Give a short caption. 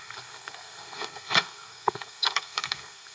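Sharp, irregular clicks and knocks from the ATV's rear cargo box being shut and latched, with no engine running.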